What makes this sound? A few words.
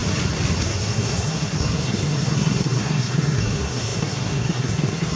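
rumble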